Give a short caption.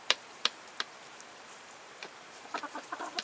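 Chickens pecking at food on a wooden feeding tray: sharp, irregular taps of beaks on the board.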